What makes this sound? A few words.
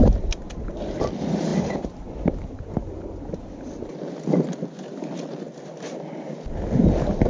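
wind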